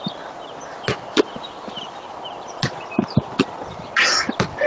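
A football being kicked in a volleying drill: about six sharp, irregular knocks of foot and ball, with a short scuff near the end.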